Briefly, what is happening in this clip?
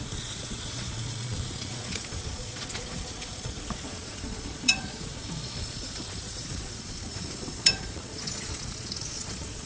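Food sizzling as it cooks, a steady hiss.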